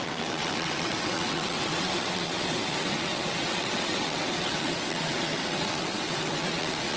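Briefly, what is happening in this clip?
Cabin noise of a Cessna 172SP in cruise: its four-cylinder Lycoming engine and propeller run steadily, with a constant hum of a few tones under a loud, even rush of air.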